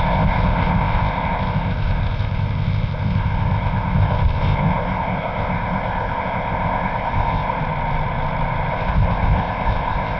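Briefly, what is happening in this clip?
A four-wheel drive driving on a sand and dirt desert track, heard from a camera mounted outside on the vehicle: steady engine, tyre and wind noise.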